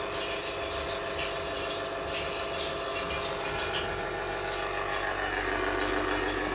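A steady mechanical hum of a running motor or engine, even in pitch and level throughout.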